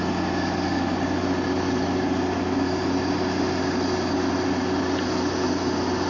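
Crane's engine running at a steady speed, a loud constant low hum.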